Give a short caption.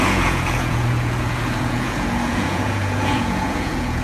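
Fiat 124 Spider Abarth's turbocharged 1.4-litre four-cylinder idling after a cold start, its note swelling and easing a few times.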